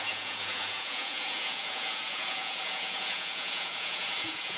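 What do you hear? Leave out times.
Large sawmill band saw running steadily, its blade ripping lengthwise through a log and slicing off a plank.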